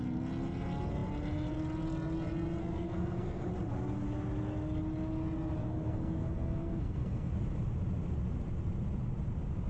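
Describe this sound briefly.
High-performance car engine on a track run.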